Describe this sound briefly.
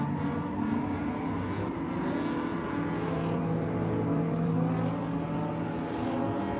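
BMW E36 drift car's engine revving as it slides.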